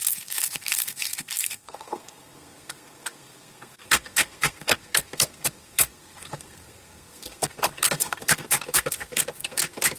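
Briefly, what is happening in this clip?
Hands squeezing, stretching and pressing slime.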